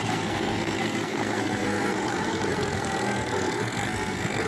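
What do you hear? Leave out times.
Small crawler bulldozer's diesel engine running steadily under load with a low drone, its pitch sagging slowly now and then.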